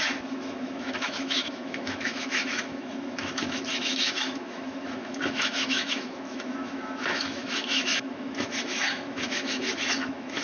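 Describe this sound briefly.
Kitchen food preparation: irregular rubbing and scraping strokes with sharp taps, scattered unevenly. A low steady hum sits underneath.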